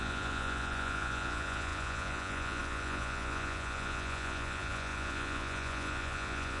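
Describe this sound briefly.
A 2011 Audi TT's 2.0 TFSI turbocharged four-cylinder idling steadily, its pump noise only faint now that the vacuum pump and high-pressure fuel pump roller tappet have been replaced.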